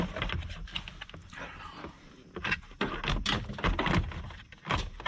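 Plastic lower dash trim cover being handled and pushed up against the dashboard: a run of irregular plastic clicks and knocks, thickest in the middle.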